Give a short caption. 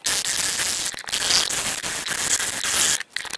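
Shinto Japanese saw rasp being worked across a wooden handle: uneven strokes of coarse, scratchy rasping, broken by short gaps.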